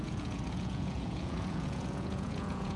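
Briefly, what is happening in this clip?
Suzuki Samurai's small engine working under load as it pushes through deep mud, its pitch rising, dipping briefly a few times with the throttle and holding steady between.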